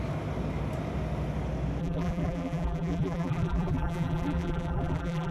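Semi truck's diesel engine running as the tractor-trailer rolls slowly past, a steady low rumble that swells a little around the middle.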